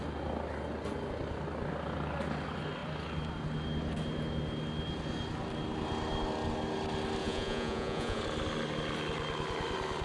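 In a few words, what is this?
engine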